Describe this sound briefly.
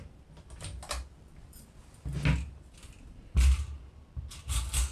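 AR-15 rifle parts being picked up and handled.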